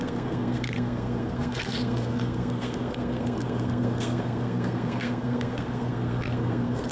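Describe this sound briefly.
Clear plastic packaging crinkling and rustling in bursts as chocolate bars are slid into cellophane bags and handled.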